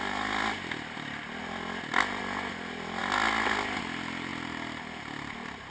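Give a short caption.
ATV engine revving up and down again and again as the throttle is worked on a trail ride, with the machine clattering and rattling over the rough ground.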